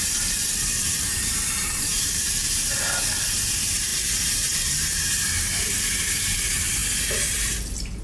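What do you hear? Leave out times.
Bathroom sink tap running, water pouring steadily into the basin.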